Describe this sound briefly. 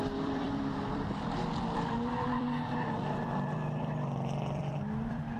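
Drift cars' engines revving up and down over and over as they slide through the course.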